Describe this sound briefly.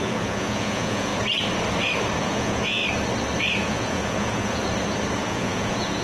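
Birds chirping over a steady hiss and a thin, high steady whine.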